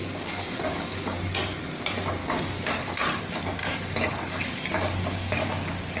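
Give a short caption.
Sliced onion, ginger and garlic frying in hot oil in a metal kadai, sizzling steadily while a steel spoon stirs and scrapes, with frequent clicks of the spoon against the pan. A steady low hum runs underneath.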